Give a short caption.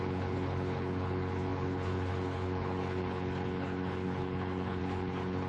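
Paramotor engine and propeller running at a steady, unchanging drone in flight.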